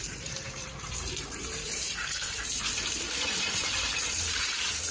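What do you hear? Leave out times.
Garden hose water spraying steadily onto a wet dog and a brick floor, rinsing the shampoo out of its coat.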